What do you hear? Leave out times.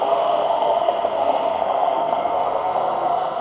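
Live-steam Accucraft DSP&P 2-8-0 garden-railway locomotive giving off a steady rushing hiss with a bubbling edge.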